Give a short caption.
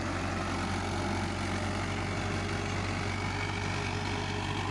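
Mahindra Arjun 555 DI tractor's diesel engine running steadily under load as it pulls a three-bottom plough.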